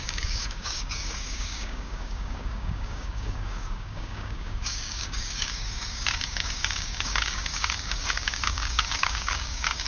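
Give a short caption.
Aerosol spray paint can spraying black paint onto a freight wagon's steel side in long hisses, stopping briefly a few times between strokes, with crackly clicking during some strokes.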